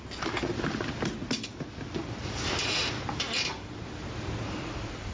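Scattered light knocks and clicks of people moving in a room, then two brief rustles about two and a half and three and a half seconds in, over a steady low hum.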